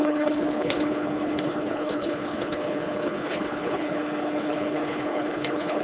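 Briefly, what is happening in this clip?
A steady low hum with a hiss under it, and scattered light clicks and taps from small parts being handled on the circuit board.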